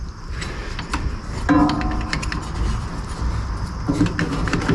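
Handling noise of electrical wiring being routed by hand: a scatter of light clicks and rustles from the cable and its plastic connectors.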